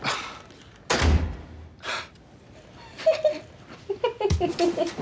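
A room door shutting with a single low thud about a second in, followed by softer rustling and a sharp click.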